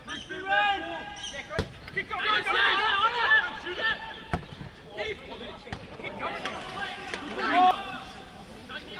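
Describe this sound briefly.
Shouts and calls of footballers on the pitch.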